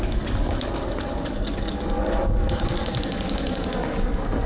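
Wind rumbling on the microphone, with scattered single clicks. A little past the middle comes a rapid burst of sharp clicks, about a dozen a second for just over a second: an airsoft gun firing on full auto.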